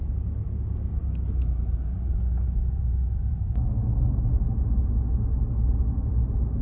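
Road noise inside a moving car's cabin: a steady low rumble of tyres and engine at road speed. About three and a half seconds in, the noise changes and gets slightly louder.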